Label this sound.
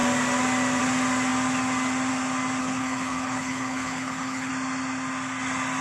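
tractor engine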